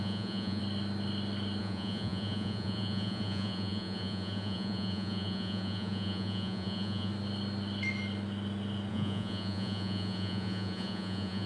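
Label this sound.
insect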